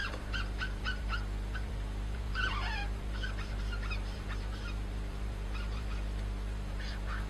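Marker squeaking faintly on paper in short repeated strokes as it fills in tone, with a longer squeak about two seconds in, over a steady low hum.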